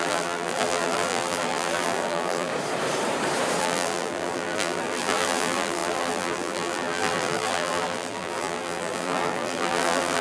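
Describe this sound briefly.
Freight train of autorack and double-stack container cars rolling past at close range: a steady noise of steel wheels on rail, broken by irregular clicks as the wheels cross rail joints.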